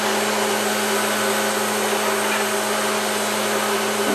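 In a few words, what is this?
machinery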